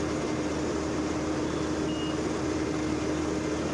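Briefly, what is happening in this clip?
Diesel engine of a Bomag BW 211 D single-drum roller running steadily as the roller climbs the ramps onto a low-loader trailer.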